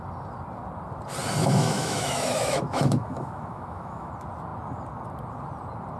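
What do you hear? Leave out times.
Cordless drill-driver driving screws into softwood battens, in two runs.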